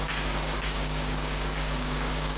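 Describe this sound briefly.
Chalk tapping and scratching on a blackboard as letters are written: a few short, sharp, irregularly spaced clicks over a steady low electrical hum.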